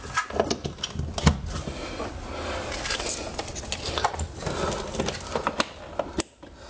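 Rustling, scraping and knocking of cables and equipment being handled under a desk, with many sharp clicks and a brief lull about six and a half seconds in.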